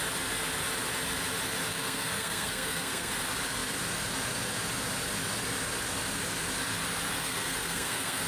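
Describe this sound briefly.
Steady pink-noise test signal played through a three-way PA system (dual subwoofers, full-range speakers) powered by a QSC PLD4.3 amplifier, used for a real-time analyser measurement while the system's EQ is tuned flat.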